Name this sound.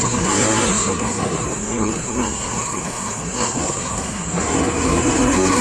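motorcycle engine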